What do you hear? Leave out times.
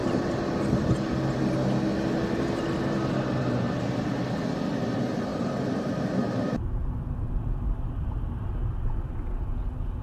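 Road and engine noise inside a moving car on a highway, recorded by a dashcam.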